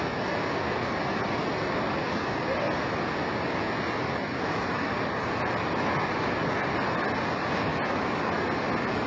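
Turbulent floodwater rushing in a torrent along and beneath a railway track: a steady, loud rush of water with no break.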